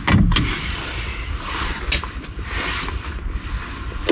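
Short metallic clicks and knocks from hand tools at the wheel hub. A few separate clicks come first, then a louder, brief clatter near the end.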